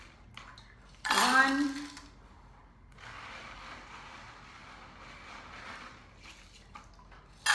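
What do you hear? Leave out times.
Handfuls of small stones rattling and clinking into the cups of a metal muffin tin, in two spells of clatter with scattered clicks.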